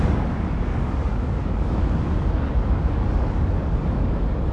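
Tornado wind: a steady, low rumbling rush of wind with buffeting on the microphone. It is loudest at the start and eases slightly after about a second.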